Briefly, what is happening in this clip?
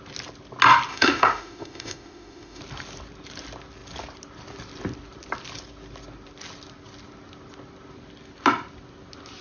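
A spatula tossing chopped fruit in a bowl, scraping and knocking against the bowl in several short bursts with quieter stirring between them.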